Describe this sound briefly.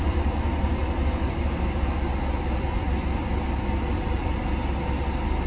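Car's engine idling, a steady low rumble heard inside the cabin.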